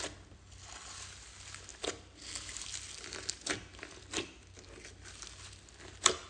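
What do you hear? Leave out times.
Slime mixed with foam beads being squished, folded and stretched by hand, giving irregular wet squelches, small pops and crackly crunches from the beads.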